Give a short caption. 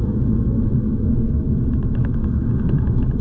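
A car driving on city streets: steady low road and engine rumble heard from the moving car.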